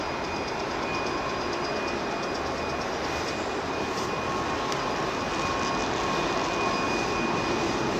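Steady rushing noise of wind and the ship's machinery on an open upper deck, with a few faint steady hums running through it and growing slightly louder toward the end.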